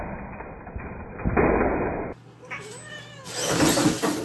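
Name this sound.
cat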